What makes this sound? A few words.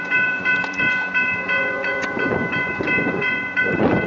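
crossing bell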